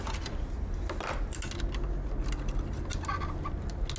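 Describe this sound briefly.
Scattered clicks and light knocks from the plastic and metal parts of a partly dismantled modem being handled, its metal frame and circuit boards shifting and tapping together.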